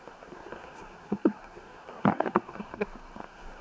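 Steady rain pattering, with a scatter of sharp knocks and scuffs of boots on a wet, muddy trail; the loudest knock comes about one and a half seconds in, and a quick cluster follows a little past two seconds.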